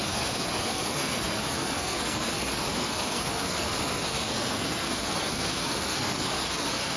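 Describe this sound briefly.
Steady rushing of a tall waterfall pouring down a rock face onto rocks and into a pool.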